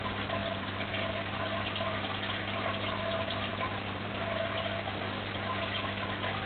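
Aquarium filter running: a steady low hum under a faint, irregular crackle.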